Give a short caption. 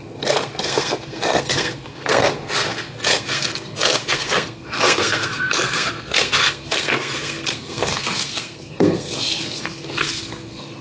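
Scissors snipping through printer paper along a traced pattern outline: a run of short, irregular cuts.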